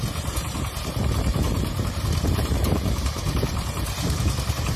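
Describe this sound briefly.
Kentavr MB 1010DE-6 walk-behind tractor's single-cylinder diesel engine running steadily under load while it tows a trailer of firewood over frozen ground.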